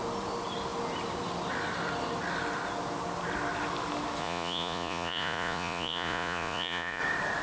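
Bird in woodland calling repeatedly: a run of about seven short, harsh calls, roughly one every two-thirds of a second, starting about two seconds in.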